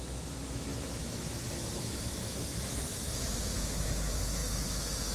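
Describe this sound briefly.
Wind rumbling on the microphone over a steady rush of road traffic, with no distinct events.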